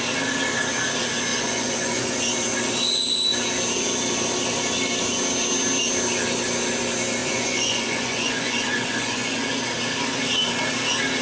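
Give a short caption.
Bandsaw with a carbide-tipped MK Morse blade cutting steadily through heavy-wall steel mechanical tubing: a continuous running sound with a high, a little bit squeaky ring from the blade.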